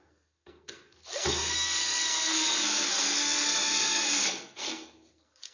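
Cordless drill driving a screw into a wooden slat. The motor runs steadily for about three seconds and its whine dips a little midway as the screw bites. A few light knocks of handling wood come before and after.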